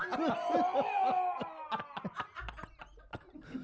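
Several men laughing hard in quick, breathy pulses; the laughter is loudest for about two seconds, then dies down.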